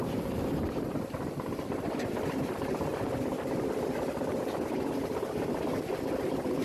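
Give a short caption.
Diesel engine of a moored fishing boat idling, a steady low drone with an even hum.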